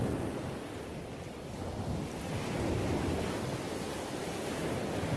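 Sea surf washing up a sandy beach: a steady rush that swells twice, just after the start and again about two and a half seconds in.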